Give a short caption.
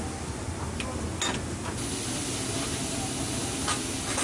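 Steam hissing steadily from a stainless steel dumpling steamer cabinet.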